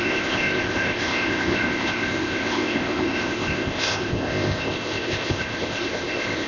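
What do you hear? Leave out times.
Freight train cars rolling past with a steady rumble and clickety-clack of wheels on rail. A few steady high tones run under it, with no break or change.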